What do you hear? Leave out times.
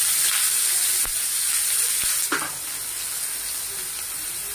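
Finely chopped onions sizzling as they hit hot oil with cumin seeds in a kadhai.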